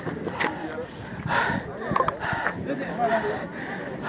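Indistinct voices of people talking nearby, with a few brief rustles and knocks of handling on a phone microphone.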